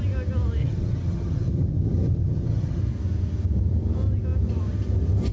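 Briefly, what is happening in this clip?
Steady low rumble of wind buffeting the ride-mounted microphone.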